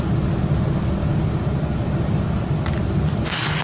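Steady low background rumble, with a faint click and then a short burst of hiss about three and a half seconds in.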